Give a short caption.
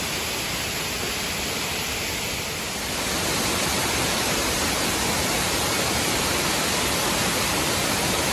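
Waterfalls pouring into a pool: a steady, dense rush of falling water.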